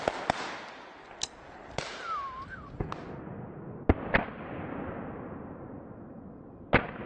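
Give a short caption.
Shotguns firing repeatedly at driven pheasants, some thirty shots, a few loud and close and most farther off, each trailing an echo off the wooded hillsides.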